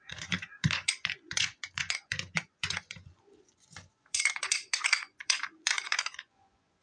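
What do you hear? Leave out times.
Metal spoon stirring a thick paste of cornstarch, powdered milk and yogurt in a small white bowl, clicking and scraping against the bowl in a quick run of strokes.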